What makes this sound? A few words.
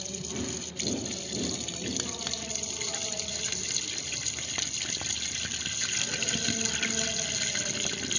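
draining water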